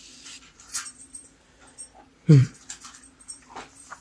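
Soft handling of heavy paper journal pages, with a few faint clicks and rustles, and a short falling "hmm" from a woman about two and a half seconds in.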